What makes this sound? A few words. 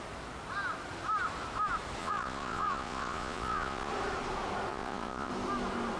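bird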